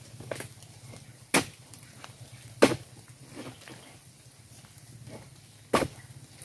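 Oil palm harvesting chisel (dodos) chopping at an oil palm: three loud sharp strikes, unevenly spaced, with a few lighter knocks between them.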